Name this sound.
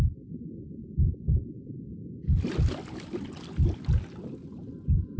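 heartbeat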